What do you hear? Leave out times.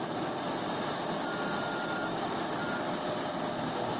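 New Holland TX64 Plus combine harvester running steadily under load while cutting and threshing barley: a dense, even machinery noise with several faint steady whines.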